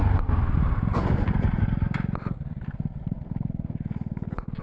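Motorcycle engine running on a rough dirt road. It eases off to a slower, quieter beat about two seconds in, with a few sharp clicks over it.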